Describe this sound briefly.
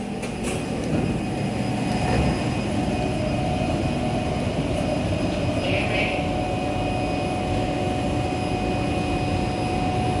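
Steady hum and rush of a stationary Kawasaki C151 metro train's air-conditioning and auxiliary equipment, with a thin steady whine, heard inside the car while its doors stand open.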